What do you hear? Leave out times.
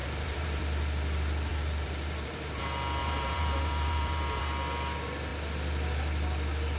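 Passenger train's diesel engines idling steadily at the platform, a loud constant low hum.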